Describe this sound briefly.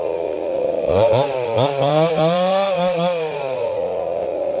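Two-stroke chainsaw revving and cutting through felled mast-tree branches.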